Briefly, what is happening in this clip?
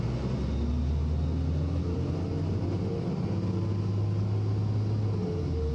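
Cabin sound of a New Flyer D40LF city bus under way, its Cummins ISL inline-six diesel and Voith D864.3E automatic transmission running.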